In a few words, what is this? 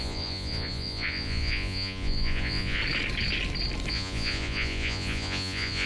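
cricket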